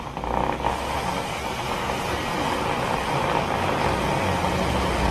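Two handheld milk frothers whirring together, their spinning whisks churning milk into froth with a steady buzzing hiss.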